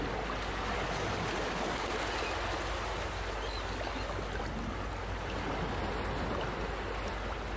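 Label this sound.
scissors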